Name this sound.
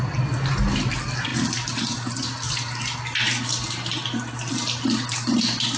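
water tap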